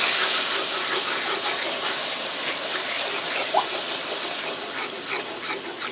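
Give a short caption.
Milk being poured from a jug into a hot flour-and-drippings roux in a cast iron skillet and stirred in with a wooden spoon, the first step of turning the roux into sawmill gravy. It makes a steady hiss that is loudest as the milk goes in and slowly fades.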